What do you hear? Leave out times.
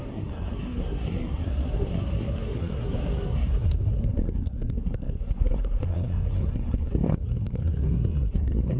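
Steady wind rush from the airflow buffeting the camera microphone in paraglider flight, a low rumble that swells and eases without a break.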